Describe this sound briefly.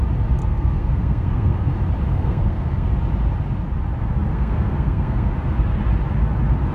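Mercedes-Benz C124 E320 coupe heard from inside the cabin while driving: a steady low rumble of its M104 straight-six engine mixed with tyre and road noise.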